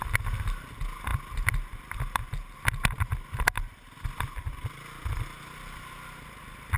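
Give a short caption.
Dirt bike engine running as the bike rides a bumpy woodland trail, heard through a helmet-mounted camera, with many sharp knocks and low thumps from the ride over the ground.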